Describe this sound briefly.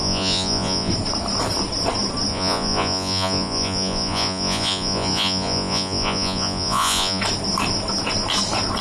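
A cricket trilling steadily.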